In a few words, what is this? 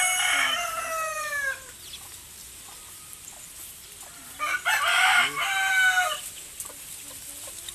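rooster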